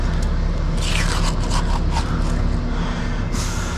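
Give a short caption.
A steel margin trowel scraping wet concrete along the edge of a wooden 2x4 form board in a few short strokes, over a steady low mechanical hum.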